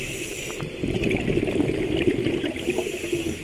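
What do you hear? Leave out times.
Scuba diver breathing through a regulator underwater.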